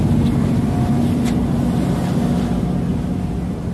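Temporary generators running with a steady low drone, growing somewhat fainter near the end.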